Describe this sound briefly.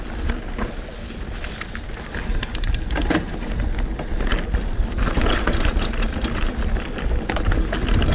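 Trek Roscoe 8 hardtail mountain bike ridden fast over a dirt singletrack: tyres crunching over leaves and roots, with frequent rattles and knocks from the bike as it bumps along. Wind on the camera microphone adds a steady low rumble.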